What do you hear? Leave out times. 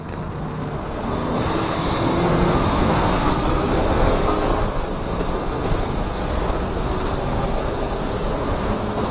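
Mazda MX5's four-cylinder engine running hard at racing speed under a heavy roar of wind and road noise.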